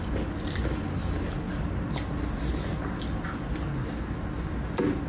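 Ice cream waffle cone being bitten and chewed, with small crackly clicks throughout. A sharp knock comes near the end, followed by a smaller one.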